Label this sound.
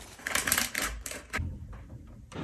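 plastic packaging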